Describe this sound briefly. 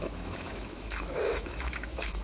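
Close-miked eating of soft instant noodles: slurping strands into the mouth and chewing, with many small, sharp, wet mouth clicks.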